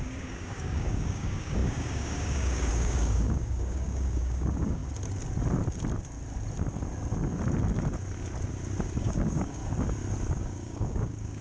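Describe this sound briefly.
Motorcycle riding over a rough, stony dirt track: its engine under a low wind rumble on the microphone, with many short knocks and rattles from the bike jolting over rocks.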